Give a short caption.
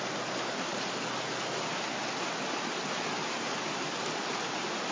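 Creek water rushing steadily over rocks.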